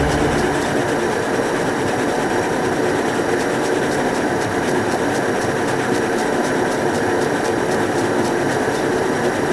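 Steady, loud, even hiss with no rhythm or change in pitch, like recording noise or static.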